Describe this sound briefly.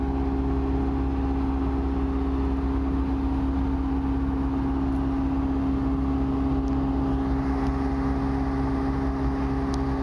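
Diesel switcher locomotive's engine running steadily: a loud, even drone with a low rumble and a constant hum that holds its pitch throughout.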